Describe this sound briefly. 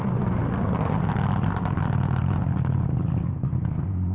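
Rally car passing at speed, its engine revving up and down several times as it goes through the gears.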